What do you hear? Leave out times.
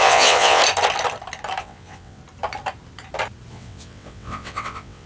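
Hard plastic toy food pieces and toy dishes clattering and clicking as they are handled and set down, in irregular bursts.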